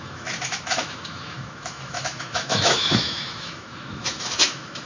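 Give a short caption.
Soft rustling and patting of fabric in short clusters: pillows and a stuffed toy being arranged on a bed as it is made.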